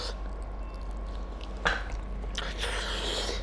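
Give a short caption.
Chewing and wet mouth sounds of a man eating mutton curry and rice with his hand, with irregular smacks and clicks throughout. A steady low hum runs underneath.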